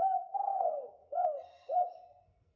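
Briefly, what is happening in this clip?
Spotted dove cooing.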